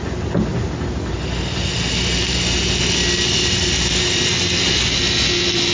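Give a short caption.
Athearn N scale Challenger 4-6-6-4 model steam locomotive running on the track with a faint low hum.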